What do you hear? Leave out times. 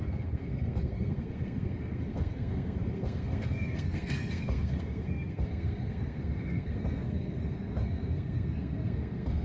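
Freight train of loaded flat wagons rolling slowly past, with a steady low rumble, small wheel clanks and squealing wheels.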